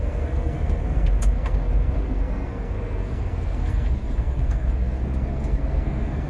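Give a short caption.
Cabin noise of a Mahindra Thar diesel on the move: a steady deep rumble of the diesel engine and road noise.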